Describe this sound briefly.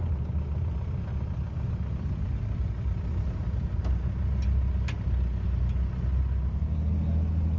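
Truck engine running and revving up and down several times during an off-road recovery pull in sand.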